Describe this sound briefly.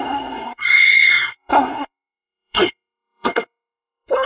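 A cat meowing.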